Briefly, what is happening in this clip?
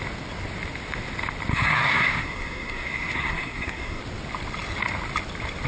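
Small waves lapping and slapping against a small boat's hull in irregular little splashes.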